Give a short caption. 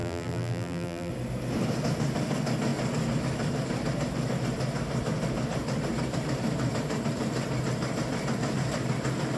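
Rice combine harvester running steadily as it cuts and threshes the crop, a continuous engine drone.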